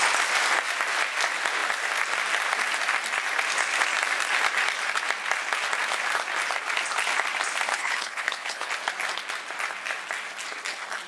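Audience applauding, a dense steady clapping that dies away near the end.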